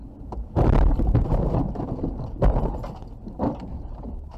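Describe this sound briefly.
A car's engine and tyres drone steadily, heard from inside the cabin.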